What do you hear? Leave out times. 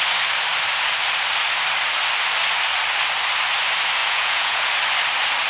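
Thousands of purple martins massed at a pre-migratory roost, their calls blending into one steady, dense wash of chatter.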